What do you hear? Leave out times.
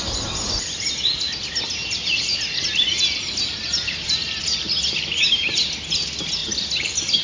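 Several songbirds singing at once: many short, high chirps and trills overlapping without a break.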